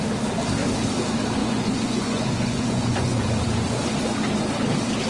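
Motorboat engine running steadily, a low, even hum, with the hiss of wind and water as the boat moves.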